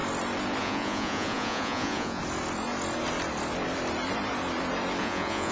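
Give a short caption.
Dirt bike engine running under way, heard close up from the rider's helmet camera.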